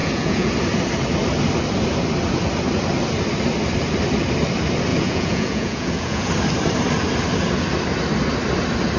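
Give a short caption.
Mountain stream water rushing over rocks, a steady, even rush.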